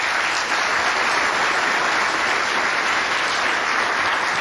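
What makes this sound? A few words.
audience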